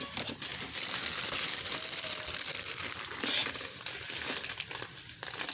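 A woven plastic fertilizer sack and its thin plastic liner crinkling and rustling as they are pulled open and a hand digs in and scoops up granules, with a sharp crackle at the very start.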